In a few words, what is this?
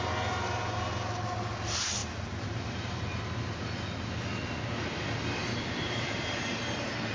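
freight train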